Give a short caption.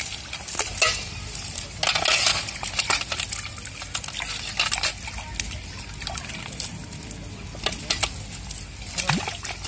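Small fish splashing into shallow pond water and slapping about at the water's edge: a scatter of short, sharp splashes and slaps.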